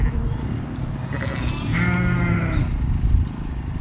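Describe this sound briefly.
A mob of Dohne–White Suffolk lambs bleating.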